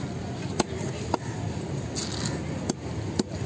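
Knife blade scraping scales off a fish on a wooden chopping block: several sharp, irregularly spaced clicks and scrapes as the blade strikes and flicks off the scales.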